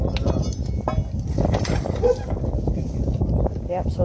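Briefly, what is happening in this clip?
Indistinct talking over a steady low rumble, with a few short clicks.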